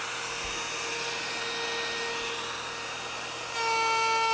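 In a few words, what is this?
router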